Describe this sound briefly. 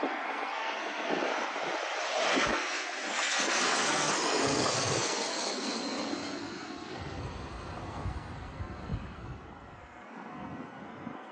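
Twin-engine jet airliner on final approach with its landing gear down, passing low overhead.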